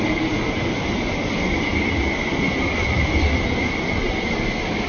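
Tokyo Metro subway train running along the platform, a steady rumble of wheels on rail with a continuous high-pitched wheel squeal over it.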